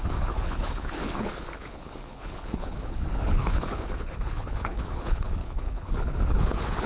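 Mountain bike riding down a snowy woodland trail: a steady rumble of wind on the microphone and tyre noise, with a few brief knocks and rattles from the bike over the bumps.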